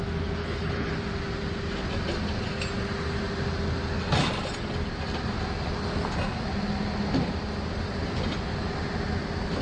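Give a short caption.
Takeuchi mini excavator running steadily as it digs, a low engine rumble with a constant whine over it. Scattered knocks of the bucket.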